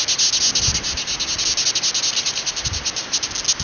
Sound of a cerambycidae bug (insect) São Sebastião da Grama - SP, Brasil - Sound of a cerambycidae bug (insect)
The cerabycidae is a insect who cut green and fresh branches in the top of trees to use it wood as food for it larvae.
São Paulo, Região Sudeste, Brasil, 22 February 2022